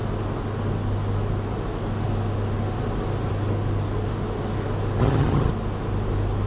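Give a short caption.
Steady low hum and hiss of room noise.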